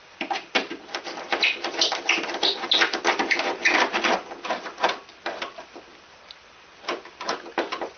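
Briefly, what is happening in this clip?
Irregular light clicks, taps and scrapes of hand work as a wired receptacle is pushed back into a metal wall electrical box and fastened there.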